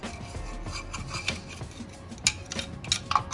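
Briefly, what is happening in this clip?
Hand-work on metal motorcycle parts.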